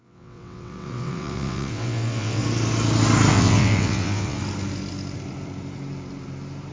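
Motorcycle engine driving past: it fades in, is loudest about three and a half seconds in, then fades away.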